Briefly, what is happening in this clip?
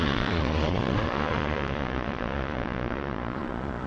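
A vehicle passing on the street.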